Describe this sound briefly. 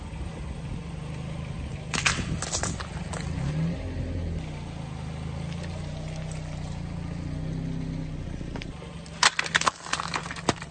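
Car engine running at low speed as the car rolls slowly over objects, with the tyre crushing them.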